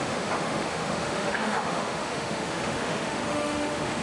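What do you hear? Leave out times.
Steady hissing noise of a running CNC sheet-metal machine as a metal sheet is slid across its table, with a few light knocks.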